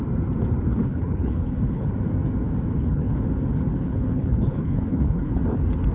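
Inside the cabin of a Boeing 737 MAX 8-200 taxiing: the CFM LEAP-1B engines at idle and the roll over the taxiway make a steady low rumble.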